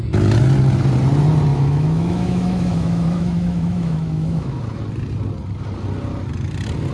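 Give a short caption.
Four-wheeler (ATV) engine heard close up from the seat. It runs steadily.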